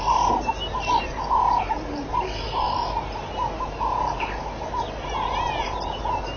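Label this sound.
animal calls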